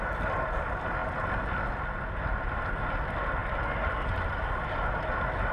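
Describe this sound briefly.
Steady wind and road noise of a fixed-gear bicycle racing at speed, heard through a mounted action camera's microphone.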